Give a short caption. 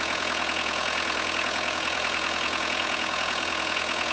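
Car engine idling steadily, heard in several spliced stretches.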